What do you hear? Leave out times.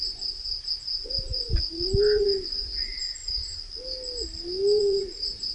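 Black-naped fruit dove (Ptilinopus melanospilus) cooing.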